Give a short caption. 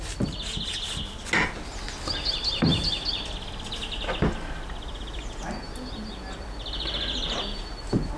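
Knife cutting and trimming raw beef on a wooden cutting board, with a few sharp taps of the blade against the board.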